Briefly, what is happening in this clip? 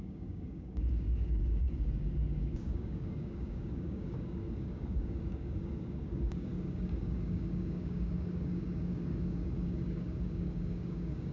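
Boeing 737 airliner taxiing, heard from inside the cabin: a steady low rumble with an engine hum.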